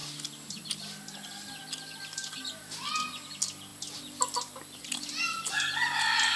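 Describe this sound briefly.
Chickens clucking in short calls.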